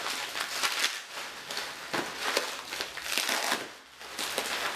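Packing material crinkling and rustling as a bottle is pulled out of its box, in irregular bursts that ease off briefly about four seconds in.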